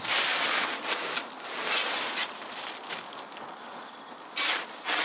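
Metal shovel scooping and scraping through compost and soil: four noisy scrapes, the first and longest about half a second in.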